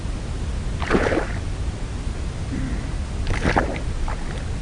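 Two short water splashes, about half a second in and again near three and a half seconds in, as a small hooked pike thrashes at the surface beside the angler's hands.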